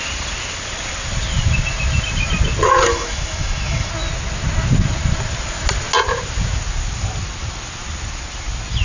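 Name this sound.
spoon and pot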